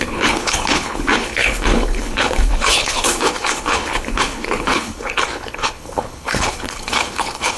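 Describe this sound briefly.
A person eating close to the microphone.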